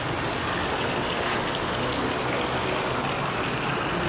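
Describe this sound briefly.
Steady outdoor background noise with a low rumble, no single sound standing out.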